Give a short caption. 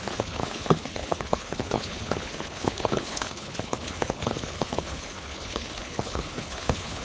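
Mountain stream cascading, a steady rush of water with many quick, irregular splashes and drips.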